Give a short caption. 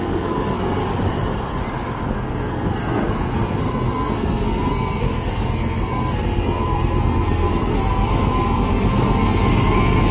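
DXB and DQ class diesel-electric locomotives hauling a coal train, their engines running with a low note that grows steadily louder as they approach. A thin steady whine runs over it for much of the time.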